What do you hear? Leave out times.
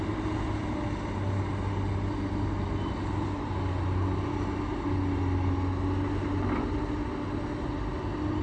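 Komatsu PC200 hydraulic excavator's diesel engine running steadily while it digs and swings loads.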